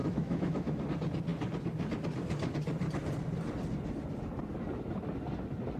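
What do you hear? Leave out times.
GWR 0-6-0 pannier tank steam locomotive hauling a passenger train, its exhaust chuffing in a steady rhythm and growing louder as it approaches.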